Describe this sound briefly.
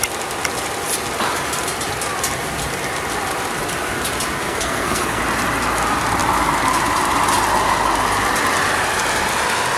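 Heavy rain falling steadily.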